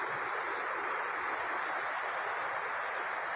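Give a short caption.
Rain falling steadily on a corrugated metal roof, heard from underneath it: an even hiss with no let-up.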